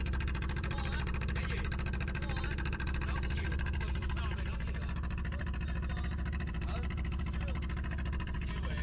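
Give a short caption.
Small fishing boat's engine running steadily under way, a loud low drone.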